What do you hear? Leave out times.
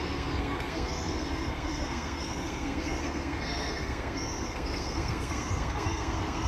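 České dráhy passenger train rolling slowly past on the station tracks: a low, steady rumble.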